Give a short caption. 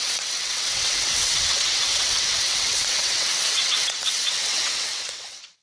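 Wood campfire crackling, with scattered sharp pops, over a steady hiss of rain.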